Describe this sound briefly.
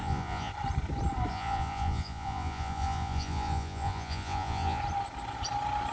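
Kubota tractor's diesel engine running steadily under load as it pulls a tined cultivator through a sugarcane field.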